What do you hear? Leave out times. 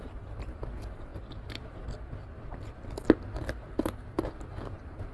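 Close-miked eating sounds: chewing and biting into rice, fried salted fish and young jengkol eaten by hand, heard as many sharp, irregular clicks and crunches over a steady low hum.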